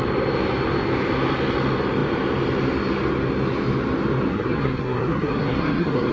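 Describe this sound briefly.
Airbus A330-300 jetliner climbing out after takeoff, its two turbofan engines at takeoff thrust giving a loud, steady roar with a thin high whine on top.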